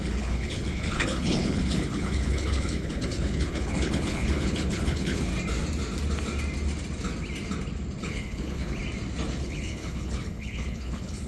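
Freight train of boxcars and tank cars rolling slowly past, a steady low rumble of wheels on the rails. Faint short high chirps are scattered over it.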